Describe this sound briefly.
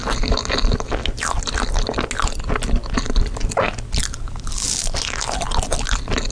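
Close-miked eating of soft layered crepe cake with cream: chewing and biting with a dense, steady run of small mouth clicks.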